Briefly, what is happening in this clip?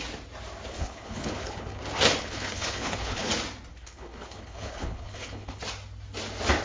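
Clear plastic packaging wrap rustling and crinkling as it is rummaged through by hand.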